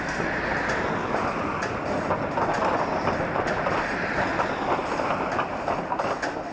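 Passing city street traffic, swelling through the middle and easing near the end, with scattered clicks and rattles.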